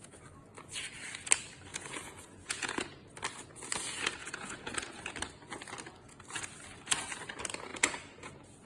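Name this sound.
plastic wrap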